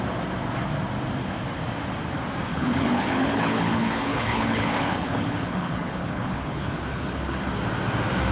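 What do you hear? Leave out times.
Street traffic.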